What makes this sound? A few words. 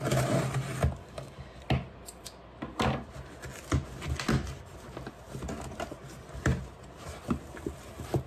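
cardboard box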